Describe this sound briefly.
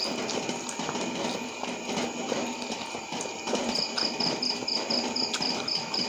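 Close mouth sounds of a person eating noodles and fresh tamarind leaves: irregular chewing clicks and smacks.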